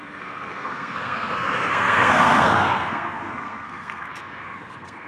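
A road vehicle passing at speed on a concrete highway: its tyre and engine noise swells to a peak about two and a half seconds in, then fades away.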